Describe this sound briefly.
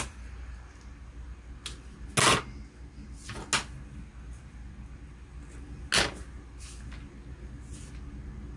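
Paper and card stock being handled on a cutting mat while hand-stitching: a handful of short rustles and taps.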